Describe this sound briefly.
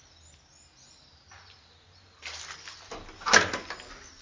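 Small birds chirping repeatedly, in short rising calls.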